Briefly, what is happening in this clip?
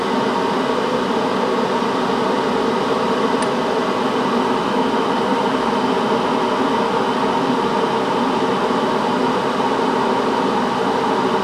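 Old engine lathe running steadily, its noise a constant hum of several steady tones while a cut is fed by hand.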